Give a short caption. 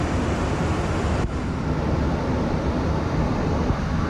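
Steady rushing airflow and engine noise on the flight deck of a Boeing 737-800 in flight.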